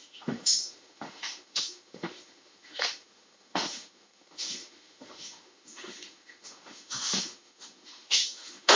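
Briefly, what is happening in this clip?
Scattered knocks, clicks and clatter of people moving about and handling a stepladder and a four-foot level, with a few bursts of indistinct voices.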